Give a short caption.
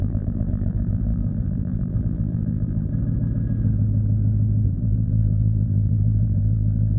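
Mercedes M119 4.2-litre V8 idling steadily after a cold start at about −5 °C, having stood unused for a month.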